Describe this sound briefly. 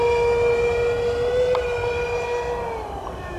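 The electric motor of an RC Su-35 model jet in flight gives a steady, siren-like whine.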